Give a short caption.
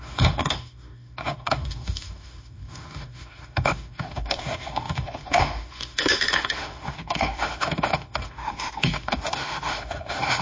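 Screwdriver working the mounting screws of an old duplex wall outlet: scattered clicks, scrapes and knocks of metal on metal, some much sharper than others.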